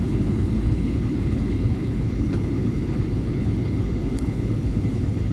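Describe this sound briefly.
Airliner cabin noise on final approach: a steady deep rumble of engines and airflow.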